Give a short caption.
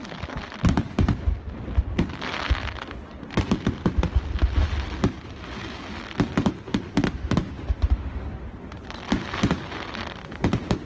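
Fireworks display: aerial shells bursting with sharp bangs, many of them in quick clusters, with spells of hiss between the reports.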